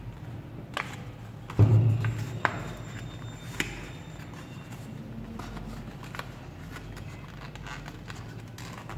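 Paper banknote crinkling and creasing as fingers fold and press it, in scattered soft clicks, with a louder thump and crackle about two seconds in.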